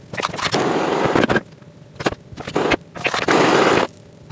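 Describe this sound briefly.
A paintbrush scraping in repeated strokes over the rough, crinkled surface of a PET-bottle plastic sculpture.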